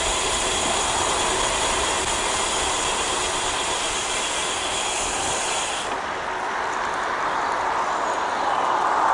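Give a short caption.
Wind and tyre noise from a road bike moving at speed on tarmac.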